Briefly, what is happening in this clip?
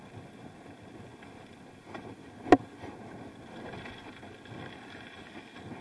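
Steady on-board noise of a bike being ridden, an even rushing din.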